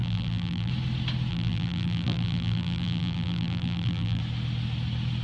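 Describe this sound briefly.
2017 Dodge Viper ACR's 8.4-litre V10 running at a steady low idle as the car rolls down a car-hauler ramp.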